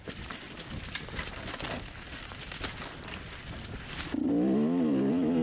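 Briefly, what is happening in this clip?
Dirt bike engine on a trail ride.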